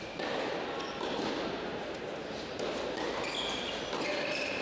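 Tennis balls bouncing on an indoor hard court, a few separate sharp knocks that echo in the hall, with a few brief high squeaks near the end.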